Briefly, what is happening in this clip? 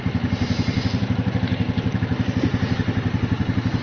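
Gas pressure washer's small engine running steadily at a constant speed, with brief hissing bursts of spray now and then.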